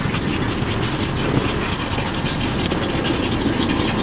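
A nesting colony of white wading birds, taken for egrets, calling faintly: many short squawks overlapping in a steady chatter, over a low steady rumble.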